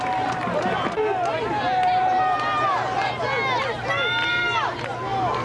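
Many voices at a football game shouting and calling over one another, with one long drawn-out shout about three and a half seconds in. A steady low hum runs underneath.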